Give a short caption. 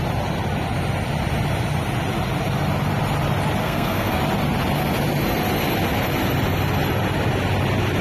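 Diesel lorry engines running as articulated lorries drive slowly round a roundabout close by.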